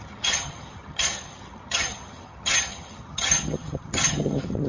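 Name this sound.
staff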